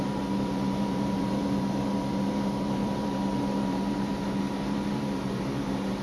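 A steady low machine hum over an even hiss, with a faint high tone that fades out about four and a half seconds in.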